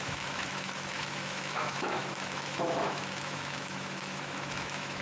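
Dried barberries sizzling in hot ghee in a frying pan: a steady frying hiss with scattered fine crackles. Two brief louder sounds come about one and a half and two and a half seconds in.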